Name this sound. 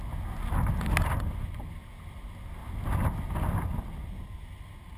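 wind noise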